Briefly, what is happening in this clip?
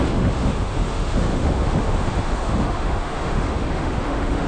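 Motorcycle engine running at a steady road speed, largely buried under heavy wind rushing over the camcorder's microphone.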